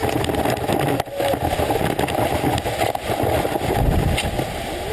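Sledge sliding over snow: a loud, rough scraping rumble full of small knocks and rattles, close to a camera fixed low on the sledge. A brief squeak near the end.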